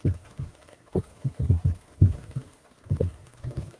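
About a dozen dull, low thumps at irregular spacing, from fingers tapping and clicking a laptop's keys and touchpad.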